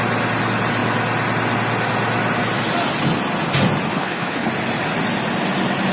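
Tipper lorry's diesel engine running steadily while it tips its load, with M-sand pouring out of the tailgate onto the ground. A single brief knock about three and a half seconds in.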